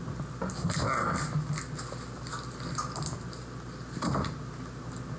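Clear plastic wrapper of a meat-stick jerky crinkling and tearing as it is pulled open by hand, with a sharp crack a little after four seconds in.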